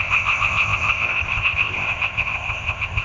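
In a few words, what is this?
frog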